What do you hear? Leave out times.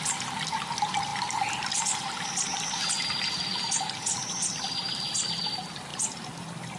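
Steady rushing of a mountain river over rocks and rapids.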